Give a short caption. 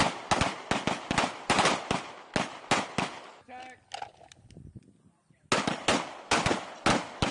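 Several M18 9mm pistols firing at once from a firing line.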